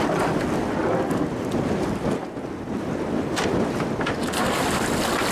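Wind buffeting the microphone over sea noise, with several sharp knocks and splashes as crab pots and their rope go over the side of a small boat; the loudest knock comes about three and a half seconds in.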